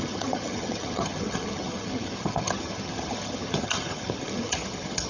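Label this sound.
GPS unit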